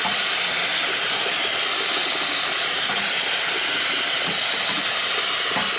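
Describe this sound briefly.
Kitchen tap running in a steady stream into a stainless steel colander of pork chops in the sink, with splashing as hands turn and rinse the meat under the water.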